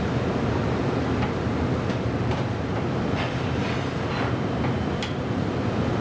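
Commercial kitchen background noise: a steady roar with a few light clicks and clinks scattered through.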